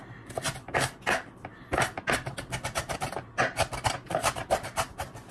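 Chef's knife mincing red onion on a wooden cutting board: sharp knife strikes on the board. A few spaced chops come at first, then rapid chopping from about one and a half seconds in.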